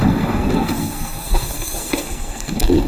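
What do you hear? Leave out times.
A scuba regulator breathing underwater.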